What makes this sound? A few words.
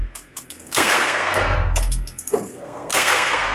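carbine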